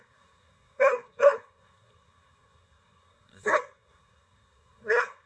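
A pet dog barking in short single barks, five in all: one at the start, a quick pair about a second in, then two more spaced out.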